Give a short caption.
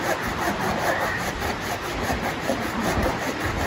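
Hand pruning saw cutting through a log of firewood, a steady run of back-and-forth strokes.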